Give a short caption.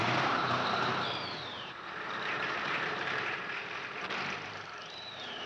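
A tipper lorry's engine starts and runs hard as the lorry pulls away, surging in loudness several times. It is cut through by several high squeals that fall in pitch.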